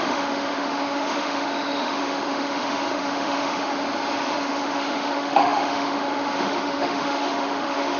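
Foundation drilling rig running steadily with a constant engine and hydraulic hum as its drill tool is lowered on the mast. A single sharp knock sounds about five and a half seconds in.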